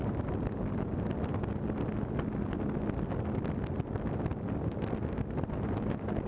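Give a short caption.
Radio-controlled model airplane's motor and propeller running at a steady hum in flight, heard from on board, with heavy wind rushing over the microphone.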